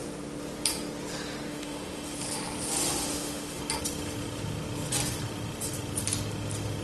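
X-Acto knife blade slicing the canvas along the edge of a gator foam panel: faint scraping strokes with several light ticks.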